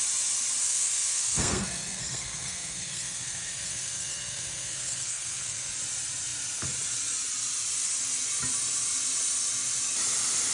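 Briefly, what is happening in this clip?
Steady hiss of compressed air from an air hose inflating a tractor tire, broken by a few short loud knocks.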